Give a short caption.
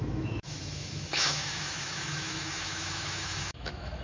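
Aluminium pressure cooker letting out steam through its vent after the whistle weight is lifted.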